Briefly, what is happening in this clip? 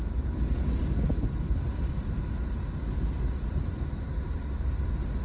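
A chorus of periodical cicadas, a steady high-pitched drone, under the low rumble of a car driving along a road.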